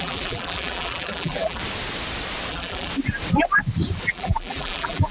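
Steady hiss from a remote audio feed, then short, broken fragments of a voice and clicks in the last few seconds.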